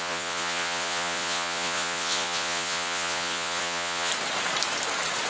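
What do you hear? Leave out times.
Rain falling onto wet ground and shallow puddles: a steady, even hiss of splashing water dotted with many small ticks of single drops.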